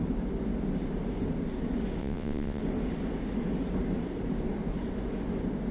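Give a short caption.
Interior running noise of a Moscow Metro 81-760A/761A "Oka" car travelling in a tunnel between stations: a loud, steady rumble of wheels on rail and the traction drive, with no change in pace.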